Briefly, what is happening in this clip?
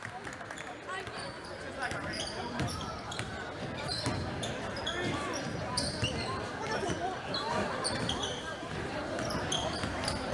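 Basketball being dribbled and bouncing on a hardwood gym floor during live play, with shouting voices of players, coaches and spectators echoing in the gymnasium.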